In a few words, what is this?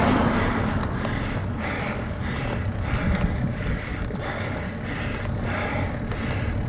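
breathing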